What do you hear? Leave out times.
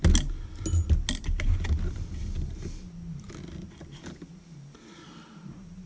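Metallic clicks, knocks and scrapes from hands working the wires and ground clip inside a metal electrical box.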